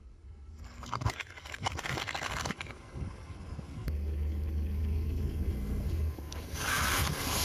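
Plastic cups cracking and crackling in a quick run as a car tyre crushes them. Then a car engine idling with a steady low hum, and near the end a louder burst of crunching and squishing as liquid-filled packets are flattened under the tyre.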